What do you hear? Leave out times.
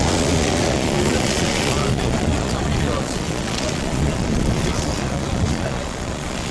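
City street noise.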